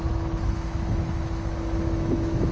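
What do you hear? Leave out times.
Heavy wrecker's diesel engine running steadily while its winch hydraulics are worked.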